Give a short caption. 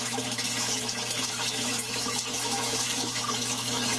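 Aquarium filter and pump running.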